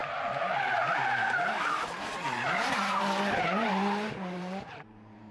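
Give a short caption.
Opel race car's engine revving hard with tyres squealing through a tight bend.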